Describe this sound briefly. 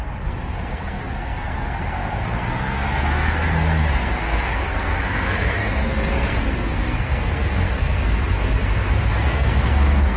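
City street traffic.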